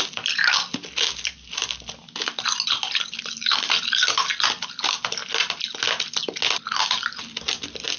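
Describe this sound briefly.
Hard sugar-candy shell of a tangerine tanghulu crunching and cracking between the teeth as it is chewed close to the microphone.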